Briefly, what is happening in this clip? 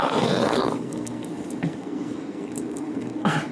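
A puppy mouthing and nuzzling right at the phone, with scratchy rubbing and small clicks of fur and teeth against the microphone.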